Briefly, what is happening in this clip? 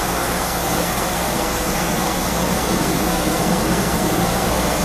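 Steady rushing background noise with a low hum underneath, no speech.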